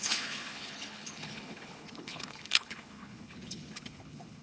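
Cast with a baitcasting reel: the spool whirs as the line pays out, falling in pitch as it slows. A sharp click comes about three seconds in, over a steady low background.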